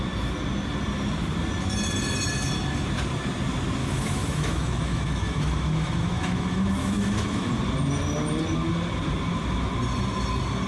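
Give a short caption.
Muni light rail train running at street level.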